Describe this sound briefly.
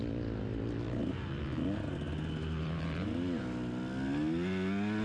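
Dirt bike engine heard from on board, revving up and down over and over as the rider works the throttle and gears around a motocross track.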